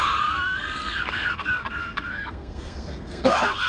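A man's high, wavering wail that glides up and down, then a louder upward whoop about three and a half seconds in.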